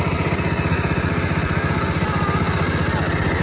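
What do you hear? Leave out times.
Small boat's outboard motor running steadily underway.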